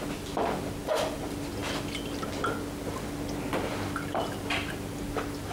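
A few light knocks and clinks, scattered a second or so apart, over a faint steady hum.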